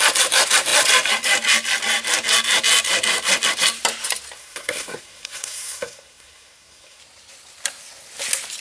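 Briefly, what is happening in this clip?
Hand saw cutting through a green bamboo pole with quick back-and-forth strokes.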